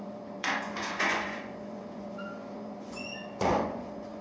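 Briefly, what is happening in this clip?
Knocks and clatter of a gas range's oven door being opened and shut and a metal baking pan lifted off the oven rack.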